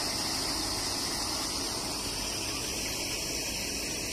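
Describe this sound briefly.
Four-paddle wheel aerators, driven by 1 HP single-phase electric motors, churning pond water.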